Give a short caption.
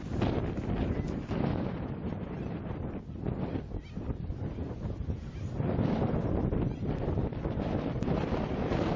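Wind buffeting the microphone.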